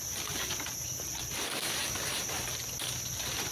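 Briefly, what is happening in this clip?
Rainforest ambience: a steady high drone of insects.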